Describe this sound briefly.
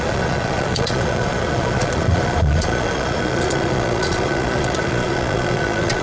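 Steady flight-deck noise of a Boeing 737-200.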